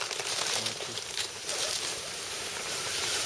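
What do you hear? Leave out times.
Dry leaves crackling and crunching under the tyres of a 1:10 scale RC crawler truck as it drives over leaf litter.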